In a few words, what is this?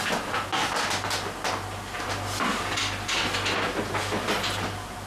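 handling noise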